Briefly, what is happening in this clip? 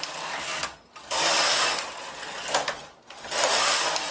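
Carriage of a Studio 860 mid-gauge knitting machine pushed back and forth across the needle bed, knitting four rows.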